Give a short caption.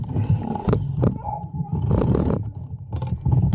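Cardboard shipping box being handled and turned over on a wooden counter.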